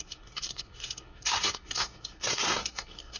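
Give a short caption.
2010 Bowman baseball card pack's wrapper being torn open and crinkled, cards slid out.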